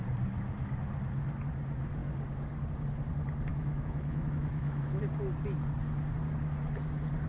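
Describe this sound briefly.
A boat's outboard engine running steadily under way.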